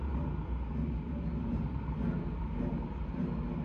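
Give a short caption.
Propeller airplane engines running with a loud, steady drone over a low rumble that throbs unevenly.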